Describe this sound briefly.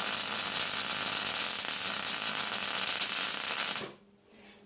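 MIG welder arc burning as a steel bracket is welded onto box-section tube. Two short tack blips come first.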